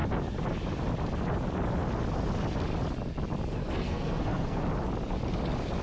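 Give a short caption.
Steady wind rush on the microphone from a mountain bike descending at speed, over knobby tyres rolling on dirt and rock, with a few faint knocks from the bike on bumps.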